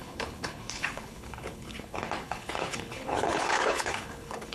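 Small clicks and taps of a hand on the pages of a hardcover picture book, then a paper page being turned with a rustle about three and a half seconds in.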